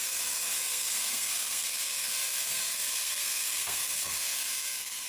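Milk poured into hot ghee and roasted semolina with sugar, sizzling and hissing steadily as it boils up in the pot. Two short knocks come about four seconds in.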